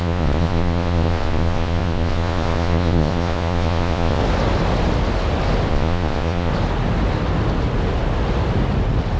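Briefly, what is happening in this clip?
Wind rushing over the microphone of a moving car: a steady, loud rush that is heaviest in the low end. The car's running and tyre noise sits beneath it.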